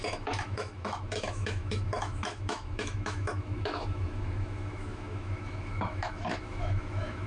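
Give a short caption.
Hot oil crackling and popping in a frying pan as beaten eggs are poured in.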